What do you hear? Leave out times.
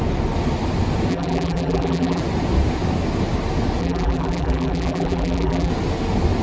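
City bus engine and road noise heard from inside the passenger cabin while riding.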